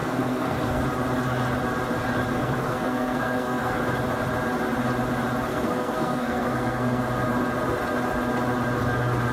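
Nose-suspended (tsurikake) traction motors and gears of a Hakone Tozan Railway Moha 1 electric car humming steadily with a layered whine as the car rolls slowly through a sharp curve. The low hum swells and fades every second or two.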